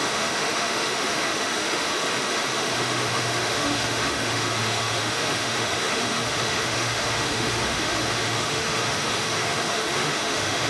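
Manual lathe running with a heavy metal roller spinning in its chuck: a steady mechanical hum and whir. It drops away near the end as the lathe is switched off.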